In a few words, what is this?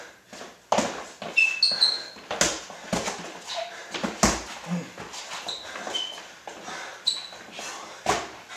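boxing gloves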